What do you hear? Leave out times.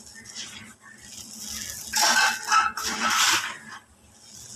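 Hands crushing and crumbling dry cement and concrete lumps in a plastic bucket: gritty crunching and rustling of powder in separate bursts.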